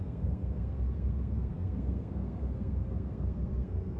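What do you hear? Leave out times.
Low, steady rumble of a car ferry's engines as the ship comes alongside the pier to berth.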